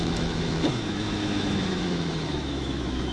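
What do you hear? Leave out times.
Suzuki Hayabusa's inline-four engine running under way, its pitch rising and falling several times as it accelerates and backs off through the gears, over wind and road noise.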